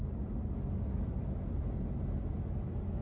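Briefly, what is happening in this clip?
A road vehicle running: a steady low hum with a few clicks.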